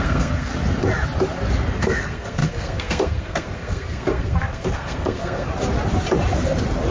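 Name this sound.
knife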